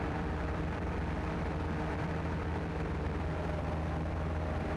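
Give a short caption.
Sherp ATV's Kubota diesel engine running steadily under load, heard from inside the cab as it wades through a muddy pond.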